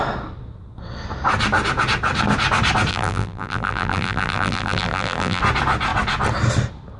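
A coin scraping the coating off a Swisslos Subito scratch card in rapid back-and-forth strokes: a short scrape at first, then steady scratching for about five seconds with a brief break midway.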